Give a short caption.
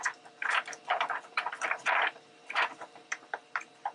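Paper being handled: an irregular scattering of short rustles and soft taps.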